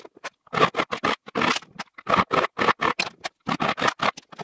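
A turning chisel chipping aluminium out of the centre of a pulley: a quick, irregular run of short sharp scraping cuts, about three or four a second.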